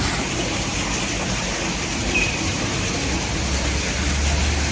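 Steady outdoor background noise, an even hiss, with a low rumble from about three and a half seconds in.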